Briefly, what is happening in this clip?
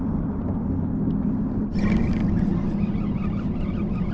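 Small fishing boat's electric trolling motor humming steadily.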